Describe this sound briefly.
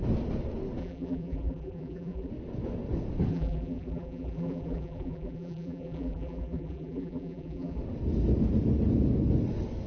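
Interior of an ER2R electric multiple unit carriage running at speed: a continuous low rumble of wheels and running gear, with occasional knocks as the wheels pass over the track.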